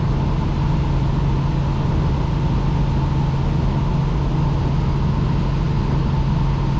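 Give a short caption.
Helicopter in flight, running steadily: a loud, unchanging low drone with a thin whine above it.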